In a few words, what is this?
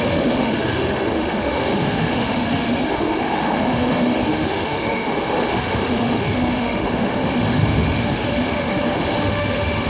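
passenger train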